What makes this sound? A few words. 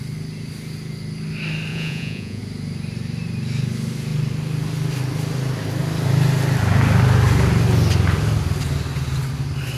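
vehicle engine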